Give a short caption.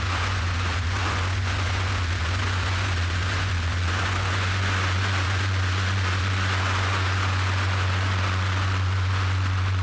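Electric motor and propeller of a 2.2 m Yak 54 RC aerobatic model under power, heard from a camera mounted on the model: a loud steady drone under rushing air noise.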